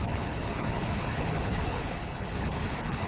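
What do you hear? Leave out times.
Steady low outdoor rumble with no clear pitch.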